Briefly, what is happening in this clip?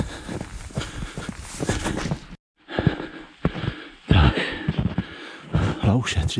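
A runner's footsteps on a snowy trail in a quick, steady rhythm, with his breathing.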